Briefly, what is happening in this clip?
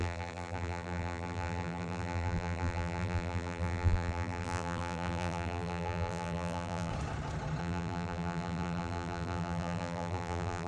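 Caterpillar D3B crawler dozer's diesel engine idling steadily.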